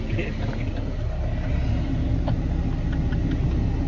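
Steady low rumble of a 4x4's engine and road noise heard inside the cabin, with a few faint knocks.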